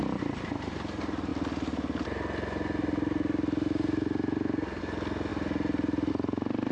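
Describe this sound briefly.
2006 Kawasaki KLR650's single-cylinder four-stroke engine running under way on a gravel trail, its note swelling and easing back a few times as the throttle is opened and closed.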